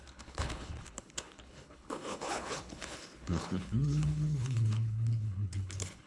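Zipper on a DJI Mini 2 Fly More shoulder bag being pulled open by hand, with rasping, rubbing and clicks from the zipper and fabric. A low steady hum, the loudest sound, lasts about two seconds past the middle.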